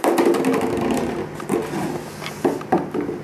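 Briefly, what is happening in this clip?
Empty plastic jug being pushed, carried and dropped by a puppy on a hardwood floor.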